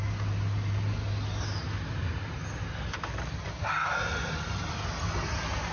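A vehicle engine running steadily with a low hum, with street traffic around it. About three and a half seconds in, a louder noise sets in suddenly and continues.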